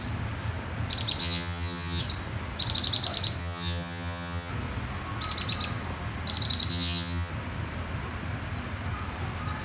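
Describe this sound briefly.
Caged sunbirds calling.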